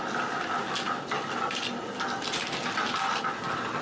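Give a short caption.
Kittens scuffling and scratching with their claws on an upholstered sofa and sheepskin rug as they bat at a string toy.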